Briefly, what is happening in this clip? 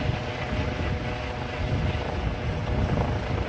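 Air ambulance helicopter flying overhead after takeoff, its rotor beating steadily over a level engine hum.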